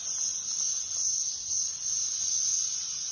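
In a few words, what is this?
insects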